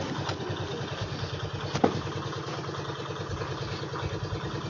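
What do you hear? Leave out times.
A small engine running steadily at an even pace.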